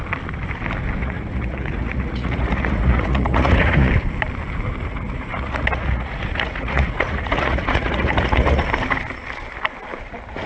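Mountain bike riding down a steep, rough trail: a low rumble of wind and tyre noise with many sharp knocks and rattles from the bike, easing off near the end.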